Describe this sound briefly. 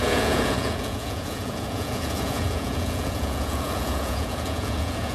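Combine harvester's diesel engine and threshing machinery running steadily as it works through muddy paddy stubble, a deep continuous drone with a whirring mechanical hum.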